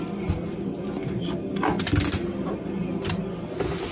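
Playing cards and casino chips handled on a felt blackjack table: a few short clicks, with a brief clattering cluster about two seconds in.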